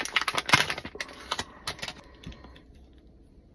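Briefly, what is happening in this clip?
A crinkly plastic retail package being handled and torn open.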